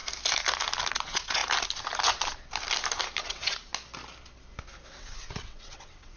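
Wax-paper wrapper of a 1988 Donruss baseball card pack being torn open and crinkled. The crinkling is densest over the first four seconds, then gives way to quieter handling of the card stack.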